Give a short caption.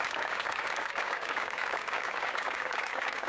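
Crowd applauding.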